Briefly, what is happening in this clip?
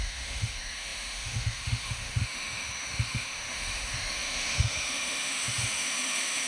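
Electric motor and gearbox of an RC off-road truck whining steadily as it drives through deep snow, with irregular low thumps.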